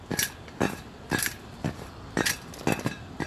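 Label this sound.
footsteps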